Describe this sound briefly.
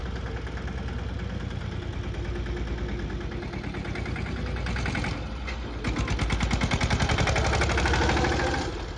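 The single-cylinder diesel engine of a Mahindra Yuvraj 215 tractor running and revving, with a dense, even firing beat.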